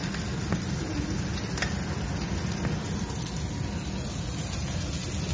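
Tortillas dipped in birria fat sizzling steadily in a skillet, with a few light clicks of the tongs as meat is laid on them.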